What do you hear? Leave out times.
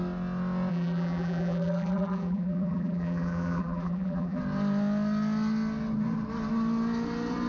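Inside the cabin of a Honda Civic EK4, its naturally aspirated four-cylinder VTEC engine is running hard at highway speed under a haze of road noise. The revs rise and fall with the throttle.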